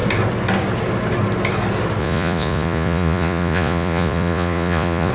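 Chopped garlic sizzling in hot oil in a wok, stirred with a wooden spatula that taps against the pan a few times.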